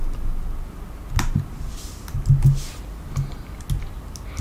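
A few sharp, irregularly spaced clicks from a computer mouse and keyboard, as code is copied and pasted.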